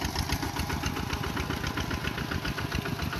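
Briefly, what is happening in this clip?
Single-cylinder diesel engine of a Kubota RT155 two-wheel walking tractor running steadily with a fast, even chugging while it works through flooded paddy mud.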